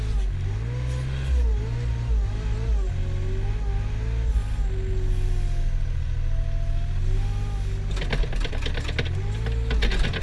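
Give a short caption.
Mustang compact wheel loader at work: its engine runs under load while the hydraulic whine rises and falls over and over as the bucket pushes into a pile of grass clippings and the boom lifts.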